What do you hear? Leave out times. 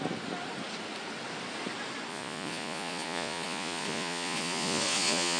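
City street traffic.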